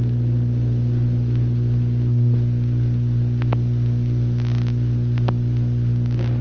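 Steady low electrical mains hum, a constant buzzing drone with a few faint clicks and crackles.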